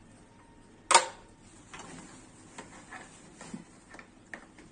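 Hard plastic parts clicking as a bassinet's hinged side lock bracket is pulled out and turned: one sharp click about a second in, then several faint ticks and knocks.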